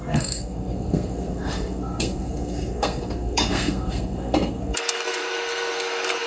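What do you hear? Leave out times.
Scattered light clicks and taps of hand work on plastic engine-bay parts.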